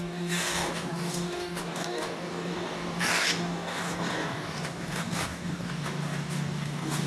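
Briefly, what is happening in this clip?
Notched steel trowel scraping and spreading tile mortar.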